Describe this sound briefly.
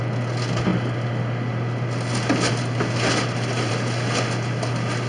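Scattered light clicks, knocks and short scraping rustles of hand work inside a boat's hull, over a steady low hum.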